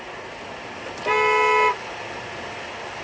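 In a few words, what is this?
car horn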